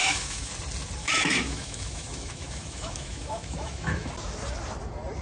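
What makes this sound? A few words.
wok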